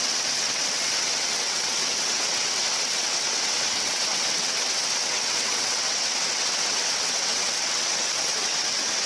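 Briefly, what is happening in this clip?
Whitewater rapids rushing and churning in a steady, unbroken roar.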